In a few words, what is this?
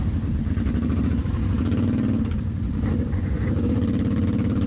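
ATV engine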